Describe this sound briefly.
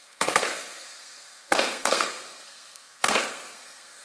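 Fireworks.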